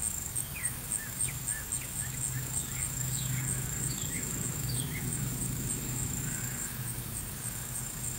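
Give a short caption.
Pond-side ambience: insects keep up a steady, very high, evenly pulsing trill while birds call in many short, falling chirps, over a low steady hum.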